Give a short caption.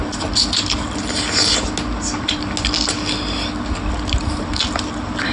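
Close-miked mukbang eating sounds: two people chewing and biting into chicken feet and noodles, with many scattered short, sharp mouth smacks and clicks.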